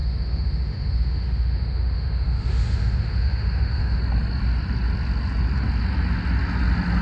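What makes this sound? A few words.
locomotive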